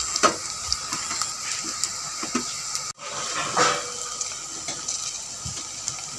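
Rice-flour-battered okra pakoras deep-frying in hot oil in a kadhai: steady sizzling with small crackles and pops. The sound cuts out for an instant just past halfway.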